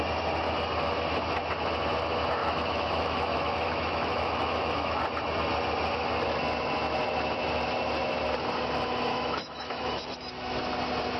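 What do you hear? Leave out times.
Recovery truck's winch running steadily as a wrecked car is dragged by its cable and chain.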